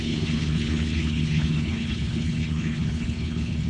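Steady low mechanical hum of a distant engine, a drone with a couple of held tones, one of which fades out about halfway through.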